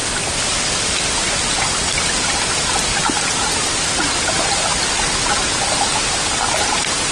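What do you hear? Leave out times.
Underwater sound picked up by a submerged camera: a steady hiss with scattered sharp clicks and short bubbly gurgles of moving water.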